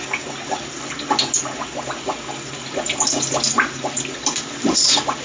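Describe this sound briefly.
Hot oil in a karahi sizzling, with irregular crackling and popping as snacks fry in it.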